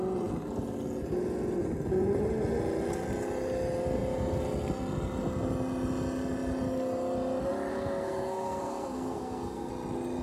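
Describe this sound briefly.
Traxxas TRX-4 RC crawler's electric motor and drivetrain whining as it crawls over rocks, the pitch rising and falling again and again with the throttle. Low rumbling underneath.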